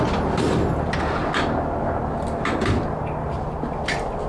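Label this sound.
tool chest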